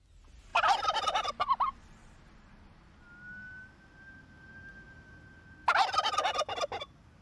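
A male domestic turkey gobbling twice, each gobble a rapid warbling call about a second long, the two about five seconds apart.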